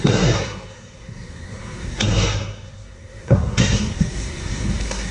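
Hammer blows on a rust-seized rear brake drum of a Honda Accord: three sharp strikes about a second and a half apart, the first the loudest, then a few lighter knocks near the end. The drum does not break loose.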